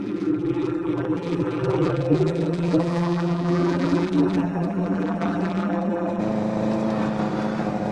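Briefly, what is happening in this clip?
Motorcycle engines on the move.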